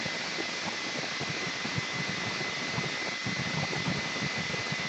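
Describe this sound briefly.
Handheld hair dryer running steadily: a rushing blast of air with a steady high whine from its motor, blown over leather to dry a fresh coat of dye.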